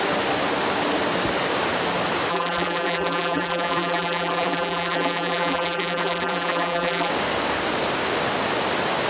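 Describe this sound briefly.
Water rushing over rocks in a fast stream.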